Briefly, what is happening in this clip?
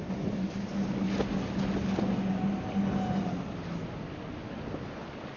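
Outboard engines of a Nor-Tech 450 Sport center-console boat running at speed through rough inlet water, with splashing spray.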